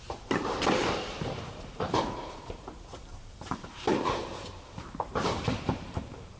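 Tennis balls struck by racquets and bouncing in a baseline rally on an indoor court: sharp pops with the hall's echo, the loudest about halfway through.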